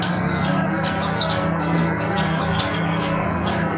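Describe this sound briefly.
Chicks peeping continuously in rapid, short high calls.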